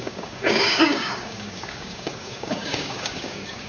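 A single cough about a second in, followed by a few faint clicks.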